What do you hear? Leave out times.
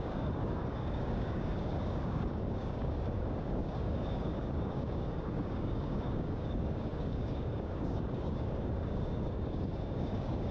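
Car driving steadily: continuous road and engine rumble, heavy in the low end.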